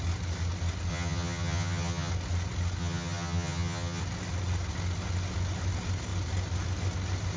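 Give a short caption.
A de Havilland Mosquito's Rolls-Royce Merlin V12 engines running at idle, a loud, steady deep drone.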